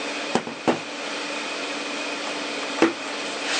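Aluminium laptops handled and turned over in the hands, with three light knocks of the cases, twice close together early and once about two and a half seconds in, over a steady background hum.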